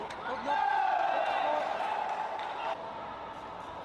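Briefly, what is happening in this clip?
Badminton rally in a large indoor hall: sharp racket hits on the shuttlecock at irregular intervals.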